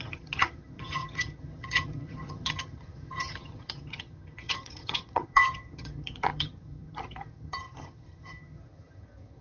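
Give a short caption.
A wooden spoon knocking and scraping against a cast iron pan, with mussel shells clinking, as the mussels, shrimp and broccoli are pushed out of the pan.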